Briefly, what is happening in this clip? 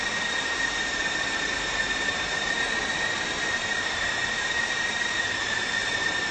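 Syma S009 toy coaxial RC helicopter in flight: its small electric motors give a steady high whine over rotor noise, the pitch dipping slightly now and then as the throttle changes.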